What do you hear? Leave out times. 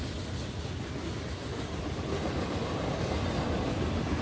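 Union Pacific freight train rolling past: the rear locomotive's diesel fades away and a long string of covered hoppers and gondolas goes by with a steady rumble and clatter of steel wheels on rail.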